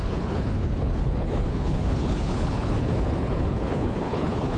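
Ocean surf washing on the beach with wind buffeting the microphone: a loud, steady rush with a deep rumble.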